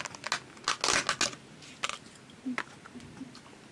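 Close-up crunching and crackling from eating pickled chicken radish out of a small plastic cup with chopsticks. A cluster of loud, crisp bursts comes about a second in, followed by a few lighter clicks.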